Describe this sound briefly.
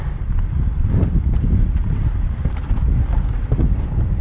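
Wind rushing over the microphone at speed, with a downhill mountain bike (Norco Aurum) knocking and rattling as its tyres run over roots and rocks on the trail.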